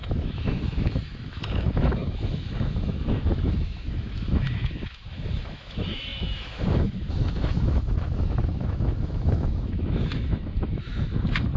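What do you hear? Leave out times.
Wind rumbling steadily on the microphone.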